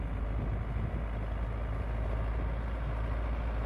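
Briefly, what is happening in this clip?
Belarus 820 tractor's four-cylinder diesel engine running steadily under load while pulling a mounted plough through the soil.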